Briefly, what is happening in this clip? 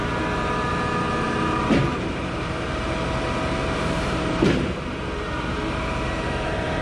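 Diesel engines of a truck-mounted concrete boom pump and a ready-mix truck running steadily.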